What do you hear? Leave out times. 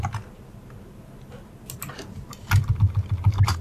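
Computer keyboard keystrokes: a few scattered clicks.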